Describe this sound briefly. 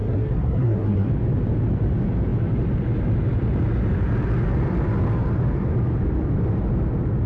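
Loud, steady low rumble of road and engine noise inside a moving car's cabin on a highway.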